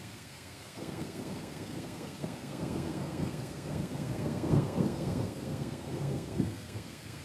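A long roll of thunder over steady rain. The rumble builds from about half a second in, is loudest around the middle, and dies away near the end.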